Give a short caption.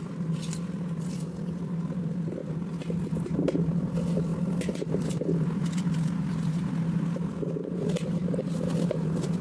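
A steady low hum, with faint scraping and clicks of a knife cutting watermelon flesh away from the rind.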